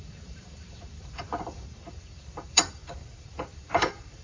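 Weigh Safe trailer coupler lock being fitted under a trailer coupler and handled with its key: scattered metal clicks and knocks, the sharpest about two and a half seconds in and a cluster about three and a half seconds in.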